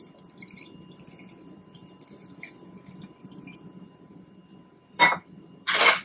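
Water poured in a thin stream from a small stainless measuring cup into a glass mason jar of mango pieces: a faint trickling and dripping. Near the end come two short knocks, the second one louder.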